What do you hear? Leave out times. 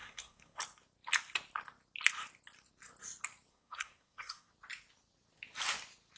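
Close-up wet chewing and mouth smacking while eating rice and vegetables, a string of short, sharp clicks, with a spoon now and then scraping against a ceramic bowl.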